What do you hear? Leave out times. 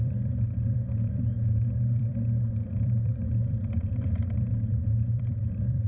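Steady low rumble of wind and road vibration picked up by a handlebar-mounted camera on a moving bicycle.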